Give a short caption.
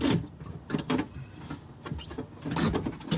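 Irregular knocks, clicks and rattles of a new window regulator and its electric motor being handled and lined up inside a Mitsubishi Montero's metal door shell. The motor itself is not running.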